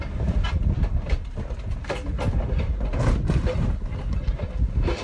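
Irregular knocking and clattering over a continuous low rumble as a car is tipped off a telehandler's forks and crashes onto its side against a dry-stone wall.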